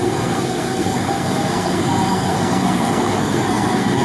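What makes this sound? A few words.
engine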